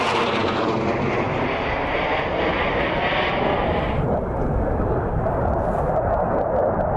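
MiG-29 fighter's twin turbofan engines, loud jet roar as the aircraft passes overhead. The higher hiss fades about three and a half seconds in, leaving a lower rumble.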